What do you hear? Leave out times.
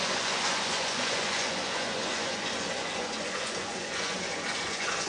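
Hot water gushing steadily as a stainless steel brew kettle is tipped and emptied into a mash tun. This is the strike water being added for the mash.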